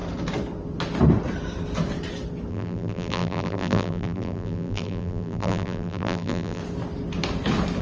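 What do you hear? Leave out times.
Hard plastic clicking, creaking and knocking as LED headlight housings are pushed and worked into the cutouts of a golf cart's removed plastic front cowl. A few sharper knocks stand out.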